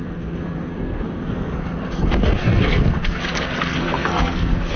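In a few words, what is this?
seaplane engine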